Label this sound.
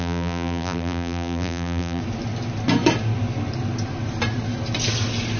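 sizzling oil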